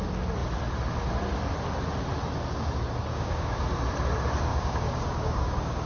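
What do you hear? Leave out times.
Steady road traffic on a busy street: cars, trucks and buses passing, with a continuous low engine rumble.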